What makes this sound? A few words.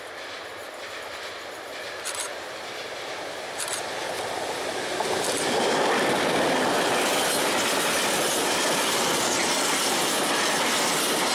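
freight train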